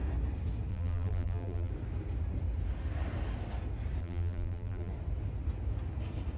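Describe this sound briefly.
Pacific National freight train rolling past at track side, a steady low rumble with occasional faint clicks.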